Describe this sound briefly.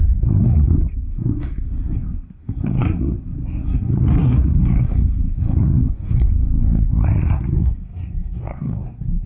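Contented cat purring steadily, the purr swelling and easing with each breath.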